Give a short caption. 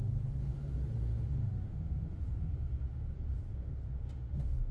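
Pickup truck driving slowly, heard from inside the cab: a steady low engine and road rumble.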